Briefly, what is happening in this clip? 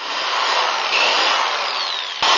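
Corded electric drill boring small holes through a rubber plunger cup, about seven in a row, each new hole starting with a jump in loudness and the motor's whine falling in pitch as the bit bites.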